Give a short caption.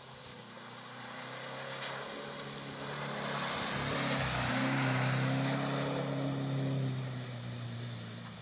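Off-road 4x4's engine as the vehicle drives past fast on a wet dirt track.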